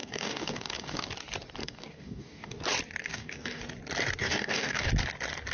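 Plastic bag rustling and crinkling as it is handled: a run of small crackles, a sharper crackle about three seconds in and a low thump near five seconds.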